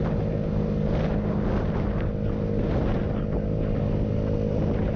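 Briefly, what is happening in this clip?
Vehicle engine running at a steady, even pace while driving along a paved road.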